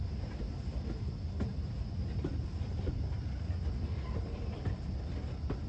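BR Standard Class 5 steam locomotive Camelot running along the line, heard from on board: a steady, heavy rumble with scattered clicks of the wheels over the rail joints.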